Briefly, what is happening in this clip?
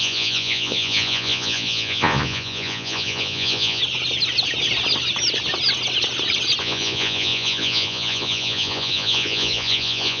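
A crowded flock of young chickens peeping and cheeping without a break, a dense high-pitched din of many overlapping calls.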